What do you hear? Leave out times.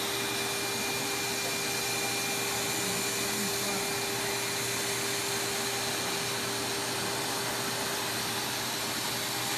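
CNC router's HSD spindle running under load as it cuts shapes out of a sheet, a steady whine over a loud, even rush of air from its dust extraction.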